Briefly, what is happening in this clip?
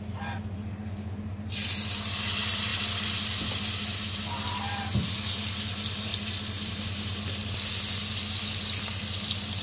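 Turmeric-and-chilli-marinated fish steaks frying in hot oil in a wok.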